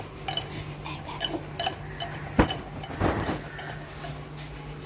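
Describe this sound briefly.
A metal fork beating Oreo-and-milk cake batter in a ceramic bowl.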